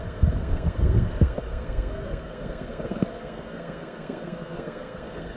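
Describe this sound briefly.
Irregular low thumps and rustling of a player moving on foot.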